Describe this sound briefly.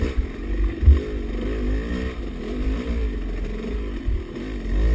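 Off-road dirt bike engine revving up and down constantly as it is ridden hard along a rough trail.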